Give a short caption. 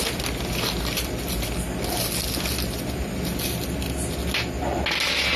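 Small clear plastic accessory bag crinkling as it is handled and opened, with light clicks of small parts falling out onto the table.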